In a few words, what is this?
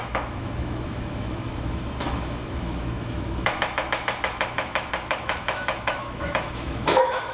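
knife chopping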